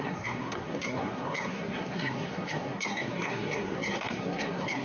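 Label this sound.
waterfowl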